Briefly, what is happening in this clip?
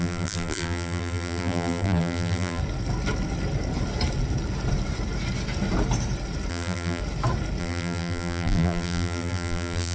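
Kitchen work at the counter over a steady low hum.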